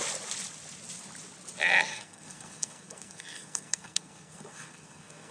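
Water splashing as a dog wades out of shallow water, then a short high call about one and a half seconds in. Fainter calls and a few sharp clicks follow.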